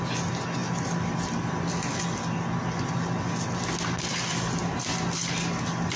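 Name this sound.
plastic gloves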